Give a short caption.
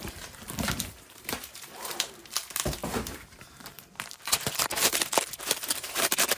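Plastic packaging and packing tape crinkling, rustling and tearing as hands pull a parcel open, in an irregular run of crackles.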